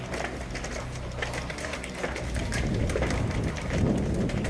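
Rumbling wind and handling noise on a body-worn action camera carried by a moving airsoft player, with scattered sharp clicks and taps. The noise swells about four seconds in.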